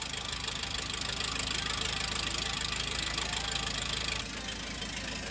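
Car engine running just after a start with the catalytic converter removed, its exhaust blowing straight out of the open pipe flange: a loud, raw, unmuffled rasp. About four and a half seconds in it eases slightly.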